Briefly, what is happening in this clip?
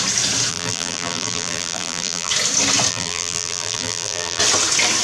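Kitchen tap running steadily into a stainless steel sink, rinsing the seeds out of boiled chilies in a plastic colander.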